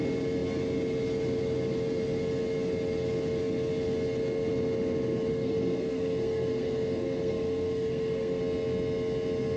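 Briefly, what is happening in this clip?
Boeing 717's rear-mounted Rolls-Royce BR715 turbofan at takeoff thrust during the takeoff roll, heard inside the cabin right beside the engine: a loud, steady drone with a strong held tone and several higher ones over a rushing noise.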